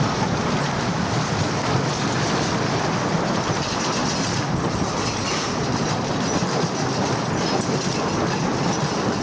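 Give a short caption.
Wooden side-friction roller coaster train running along its track, heard from on board: a steady rolling rumble and rattle of the cars on the wooden rails.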